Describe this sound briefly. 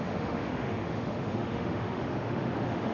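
Steady outdoor ambient rush, even and unchanging, with a few faint short high chirps scattered through it.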